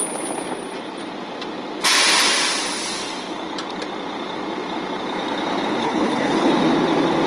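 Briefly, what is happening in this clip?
Heavy diesel wrecker running while its winch pulls a snow-buried pickup out of a ditch.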